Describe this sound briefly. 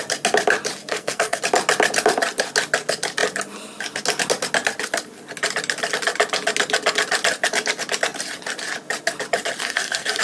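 Chocolate cake batter being beaten by hand in a bowl, the utensil clicking rapidly against the bowl.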